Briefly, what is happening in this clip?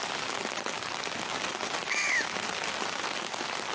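Heavy rain falling on open water, a steady dense hiss.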